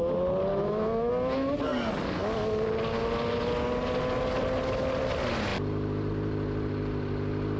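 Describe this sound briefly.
A vehicle engine pulling under acceleration.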